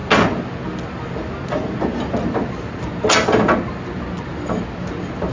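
Metal clanks and knocks from working the mower deck's belt idler pulley and tension lever by hand: two sharp clanks about three seconds apart, with lighter knocks and rattles between them.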